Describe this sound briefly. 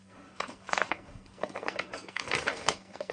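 Paper rustling and crinkling in short irregular crackles as a brochure is handled and leafed through, over a faint steady low hum.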